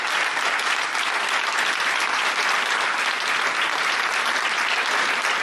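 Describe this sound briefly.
An audience applauding: many people clapping together at a steady level, without a break.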